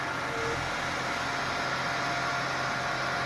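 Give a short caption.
Truck-mounted borewell drilling rig running steadily: an unbroken engine drone at constant speed with a steady whine over it.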